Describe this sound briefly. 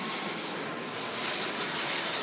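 Boeing 777 twin-engine jet airliner climbing out after takeoff, its engines at takeoff power.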